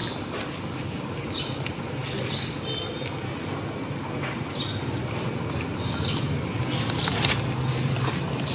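Soft short chirps recurring every second or so over a steady high-pitched drone, with light rustling of plastic baskets and one sharp click about seven and a half seconds in.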